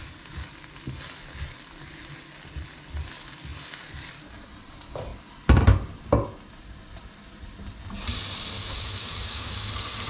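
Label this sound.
frying onions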